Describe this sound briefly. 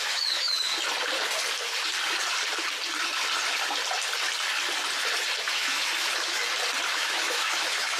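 Steady rush of flowing water, with a bird chirping briefly a couple of times.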